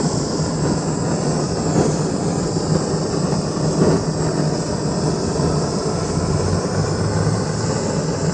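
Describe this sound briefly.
Hand-held propane torch on a Coleman cylinder burning with a steady hiss as it is moved along the lid's edge.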